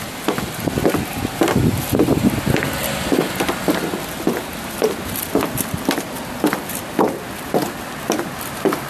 Sound effects > Human sounds and actions
Footsteps on wooden floor.
floor, foot, bridge, walk, wood